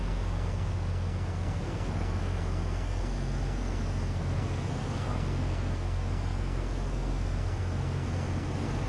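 A boat's engine running steadily with a low drone, under a constant wash of wind and water noise.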